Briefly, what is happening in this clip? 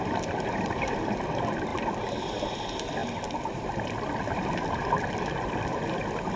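Scuba diver's breathing through a regulator, recorded underwater: a continuous bubbling, rushing water noise.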